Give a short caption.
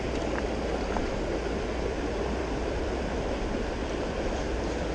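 Steady rush of a flowing stream.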